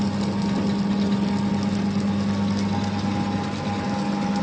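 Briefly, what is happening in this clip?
Small snack-puffing food extruder running steadily under its electric motor, a constant hum with a higher whine over it, while the screw pushes out a continuous rope of puffed food.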